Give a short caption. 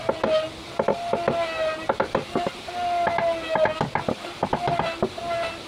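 A claw hammer tapping the solid-wood tabletop in quick runs of light strikes. A steady hum runs underneath.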